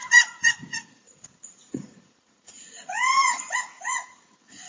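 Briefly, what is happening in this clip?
A woman laughing hard in about six high-pitched fits, each a quick run of short hoots with breaks between them. The sound comes through a Ring security camera's microphone.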